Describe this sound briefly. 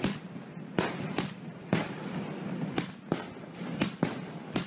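Aerial firework shells bursting overhead.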